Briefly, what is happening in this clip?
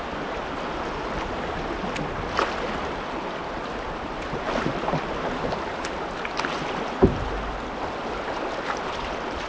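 Fast river current rushing through a small set of rapids around a moving canoe, a steady wash of water, with a few short splashes and knocks from a wooden paddle.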